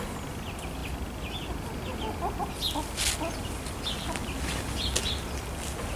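Chickens clucking in short, scattered calls, with a few sharp clicks, the strongest about halfway through.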